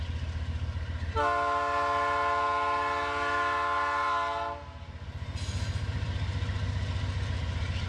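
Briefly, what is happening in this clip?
Diesel freight locomotives approaching with a steady low engine rumble.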